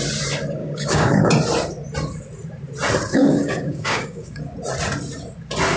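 Brooding domestic pigeon on its nest giving short, low, breathy grunts a second or two apart: the defensive threat call of a sitting bird warning off an approaching hand.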